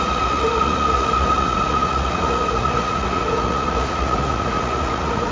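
Metro train moving along an elevated station platform: a steady low rumble under a constant high-pitched whine.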